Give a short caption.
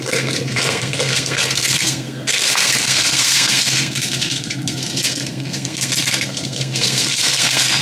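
Kitchen shears snipping and crunching through the bones along a raw turkey's backbone, in irregular cracks and snips, with the aluminium foil under the bird crinkling.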